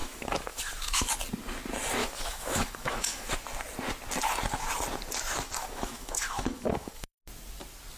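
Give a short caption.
Biting and chewing of frozen foam ice, picked up close by a clip-on microphone: a dense, continuous run of crisp crunches and crackles.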